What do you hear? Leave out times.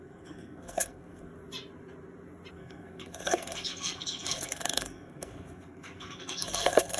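A Java sparrow bathing in a small plastic bird bath, flapping and dipping in the water in several short bursts of splashing.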